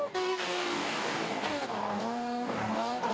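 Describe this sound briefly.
BMW E30 hillclimb race car's engine revving hard through corners, its pitch climbing and dropping with throttle and gear changes, with tyres squealing as the car slides. The engine note breaks off abruptly several times where separate passes are cut together.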